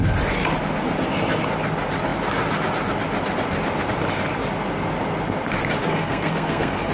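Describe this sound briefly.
Green colored pencil scratching back and forth on coloring-book paper as a picture is shaded in, a steady sound with a few brief knocks.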